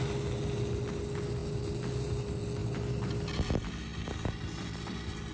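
A steady hum, then a welding arc burning a little over halfway in, with faint crackle and a few sharp pops, as the root of a pipe weld is welded into a ground-out missed tie-in.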